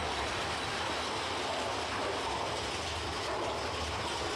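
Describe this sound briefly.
Big Thunder Mountain Railroad mine-train roller coaster running through a tunnel: a steady, loud mechanical clatter and ratcheting of the train on its track.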